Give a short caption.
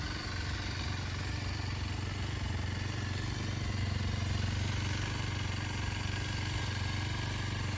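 Kawasaki KLX230S's air-cooled single-cylinder four-stroke engine idling steadily.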